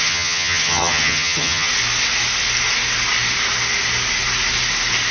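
Meat frying in a pan on an electric stove, a steady sizzle, with a few faint clinks early on.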